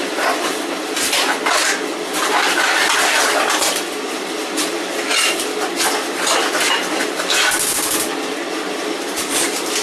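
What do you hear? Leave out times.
Small cups, a spoon and other game pieces knocked and set down on a table: an irregular string of clicks and light knocks.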